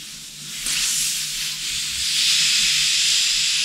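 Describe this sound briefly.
A hand-held whistle blown long and hard, giving an airy, breathy hiss rather than a clear tone.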